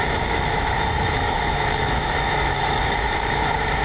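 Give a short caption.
ATV engine running steadily as the quad rides over a sandy dirt trail, its low engine note shifting a few times with the throttle.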